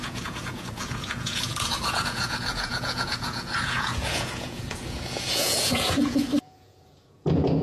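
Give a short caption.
A cat purring close to the microphone, a steady, fast, rattling purr.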